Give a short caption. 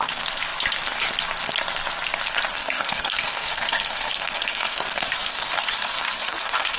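Tempura deep-frying in hot oil.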